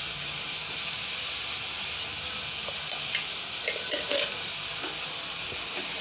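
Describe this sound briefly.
Soaked black-eyed peas and spices sizzling in hot oil in a metal kadhai.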